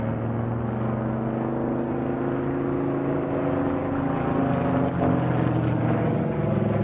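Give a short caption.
Saab B17A dive bomber's radial engine and propeller droning through a display turn overhead.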